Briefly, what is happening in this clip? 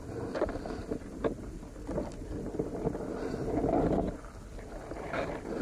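Muffled underwater sound of a spearfisher swimming along a pond bottom.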